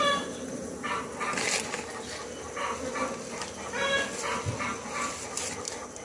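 Several short pitched calls from a domestic animal a few seconds apart, over the faint steady hum of honeybees from the open hive.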